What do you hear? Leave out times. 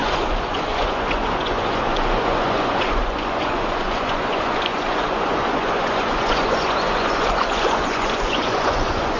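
Fast river current rushing steadily around the legs of a wading angler.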